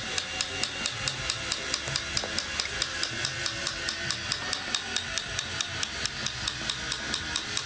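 Small hammer tapping steadily and rapidly, about five or six light strikes a second, in fitting work on a golok handle with brass bands and ferrule held at a vise.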